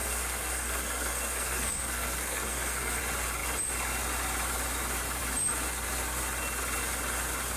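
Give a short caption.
Borewell drilling rig at work on compressed air.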